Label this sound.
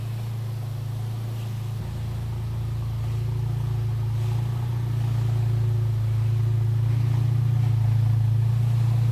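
car engine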